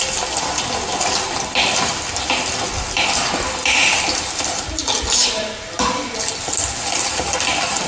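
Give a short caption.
Hand-cranked plastic meat grinder being turned to mince raw meat: a steady grinding and squishing with irregular clicks and knocks.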